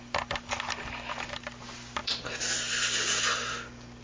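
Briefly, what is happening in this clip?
A metal spoon clicking and scraping against a cup as a liquid mixture is stirred: a string of quick, irregular taps.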